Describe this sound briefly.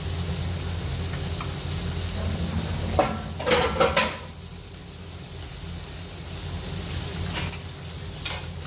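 Whelk pieces and baby corn sizzling steadily in hot oil in a frying pan over a gas flame.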